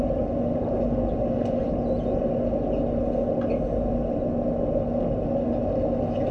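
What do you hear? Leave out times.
Steady underwater swimming-pool drone heard through the water, a machine-like hum with two steady tones.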